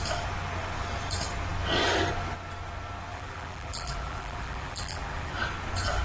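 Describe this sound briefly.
Computer mouse clicking.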